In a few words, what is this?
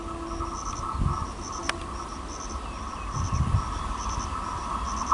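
crickets and train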